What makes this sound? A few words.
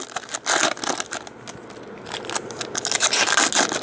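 foil wrapper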